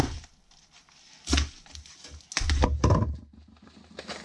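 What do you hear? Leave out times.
A white plastic mailer package being cut and torn open with a serrated knife: irregular crinkling, rustling and ripping of the wrapping. Several dull knocks of the package against the tabletop come in between.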